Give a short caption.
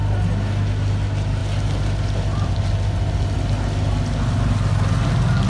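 Steady low hum of motor traffic on a wet street.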